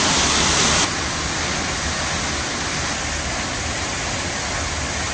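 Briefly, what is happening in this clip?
Architectural waterfall fountain: water pouring off a building's wall and splashing into a shallow pool, a steady rushing noise.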